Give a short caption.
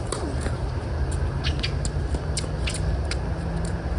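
Tennis ball being struck by racquets and bouncing on a hard court during a rally.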